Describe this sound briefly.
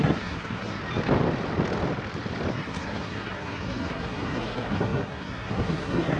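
Fordson Major County crawler tractor's engine running steadily under load as it pulls a plough, with a few brief louder swells.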